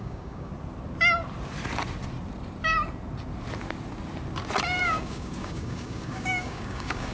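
Cat meowing four times, about one and a half seconds apart; the third meow is the longest, rising and then falling in pitch.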